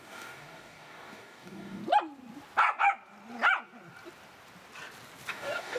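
Dogs barking: four sharp, loud yapping barks between about one and a half and three and a half seconds in, then a quick run of softer yips near the end, as puppies squabble with an adult dog over a piece of bread.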